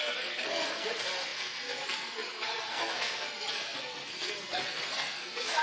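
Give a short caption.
Busy gym during a workout: indistinct voices and shouts, repeated bursts of hissing noise, and scattered knocks and clanks from barbells and the pull-up rig.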